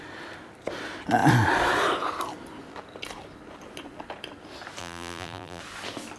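A person chewing fried food close to the microphone, with soft wet clicks and crackles. About one and a half seconds in there is one louder, breathy burst lasting about a second.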